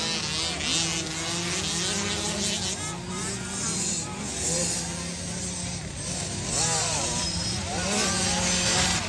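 Small 50/65cc youth motocross bikes running and revving as they race around the dirt track, engine pitch rising and falling, with spectators talking and shouting.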